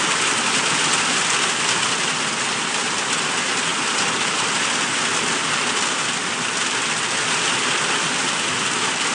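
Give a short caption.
Heavy rain pouring down: a steady, even hiss of a downpour striking wet pavement and ground.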